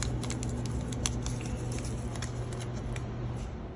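A steady low hum that stops shortly before the end, with scattered light clicks and rustles of things being handled on a kitchen counter.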